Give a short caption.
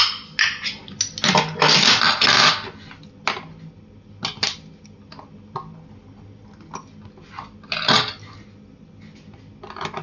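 Small metal watch parts and watchmaker's hand tools clicking, tapping and scraping on the bench.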